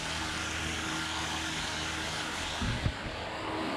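Handheld angle grinder running steadily at full speed with a loud hiss and hum, easing slightly with a couple of low knocks about three seconds in.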